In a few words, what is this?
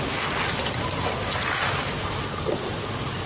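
monkey footsteps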